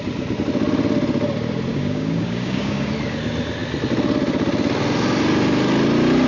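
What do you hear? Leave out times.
Motorcycle engine running on the road.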